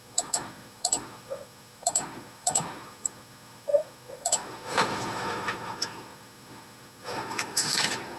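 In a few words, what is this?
clicks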